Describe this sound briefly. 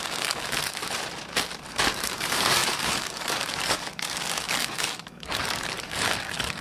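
Clear plastic garment bags and a grey poly mailer bag crinkling and rustling as hands handle and sort the wrapped clothes.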